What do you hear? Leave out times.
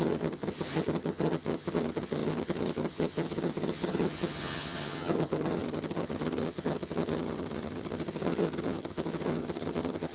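Aerial fireworks display.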